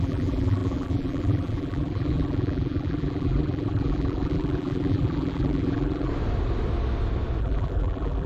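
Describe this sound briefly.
Honda X-ADV's parallel-twin engine running steadily under way, with a broad rush of wind and road noise.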